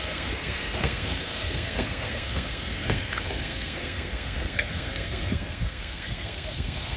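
SNCF 241P steam locomotive and its tender rolling past on the rails: a steady low rumble with irregular clacks and knocks from the wheels over rail joints and points. A hiss of steam thins out through the passage.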